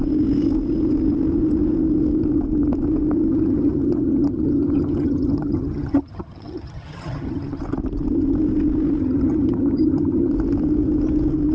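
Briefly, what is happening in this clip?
Strong wind buffeting the microphone of a camera on a moving bicycle.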